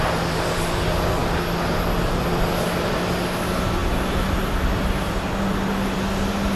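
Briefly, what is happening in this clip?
Boeing 787-8 turbofan engines at takeoff thrust, a steady jet roar as the airliner lifts off and climbs away.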